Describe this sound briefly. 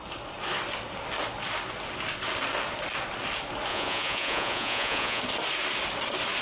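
Clear plastic wrapping crinkling and tearing as it is cut with a knife and stripped off a fishing rod.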